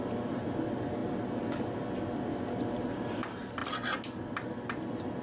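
Light, sharp clicks and ticks of fly-tying tools being handled, starting about halfway through, as fly-tying scissors are brought to the hook to trim the tied-off material. Under them is a steady background hum.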